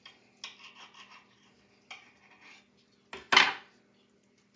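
Knife and fork scraping and clinking against a plate while cutting burnt ends, in several short strokes, with one louder scrape about three and a half seconds in.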